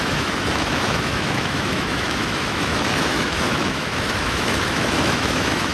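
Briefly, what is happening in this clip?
Steady rushing of wind and road noise from a moving car, a loud, even hiss with no let-up.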